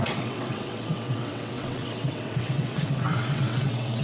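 Saltwater aquarium equipment running: a steady low pump hum with faint bubbling water from the filtration, and a few small ticks.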